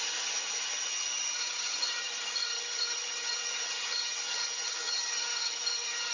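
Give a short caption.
Handheld electric rotary carving tool with a burr bit running with a steady high whine as it grinds into wood. Its pitch wavers slightly as the load changes.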